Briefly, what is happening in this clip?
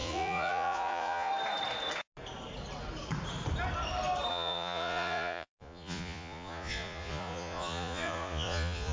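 Indoor volleyball rallies in a reverberant sports hall: players and spectators shouting and cheering, the ball thudding off hands and bouncing on the wooden floor, with a brief high referee's whistle several times. The sound breaks off sharply at a few edit cuts.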